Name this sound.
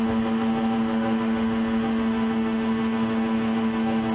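engine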